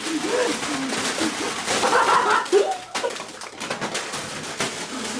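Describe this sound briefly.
Plastic candy bags crinkling and wrapped candy rattling as bags are handled and shaken, with a man's wordless vocal sounds, cooing and humming, over it.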